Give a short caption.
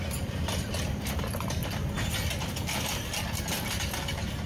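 Mini digger's engine running steadily, with a quick, irregular clatter of clicks and knocks over it from the machine working.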